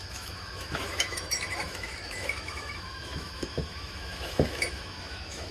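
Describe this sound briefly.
Items being handled while rummaging through a bag of dance regalia.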